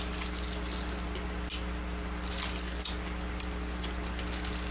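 Eating sounds from crispy deep-fried tilapia: scattered sharp clicks and crackles as the crunchy fried fish is picked apart and chewed, the sharpest about one and a half seconds in, over a steady low electrical hum.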